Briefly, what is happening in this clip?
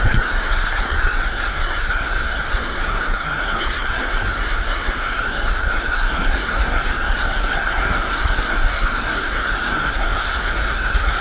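Steady rush of flowing stream water, with a low rumble underneath.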